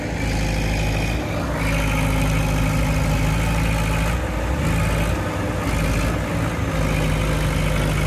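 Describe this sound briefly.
Diesel engine of an ACE Hydra pick-and-carry crane running steadily close by, its note shifting a couple of times, with a higher tone coming and going and two sharp clicks.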